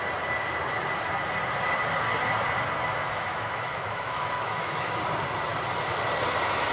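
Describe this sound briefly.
Boeing 777 jet engines on a taxiing airliner.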